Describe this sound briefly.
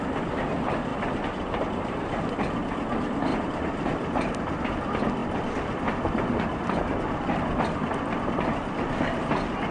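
Heritage tram running along the line, heard from aboard: steady wheel-on-rail noise with a patter of small clicks and clatter from the track.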